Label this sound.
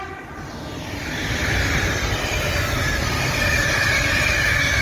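freight train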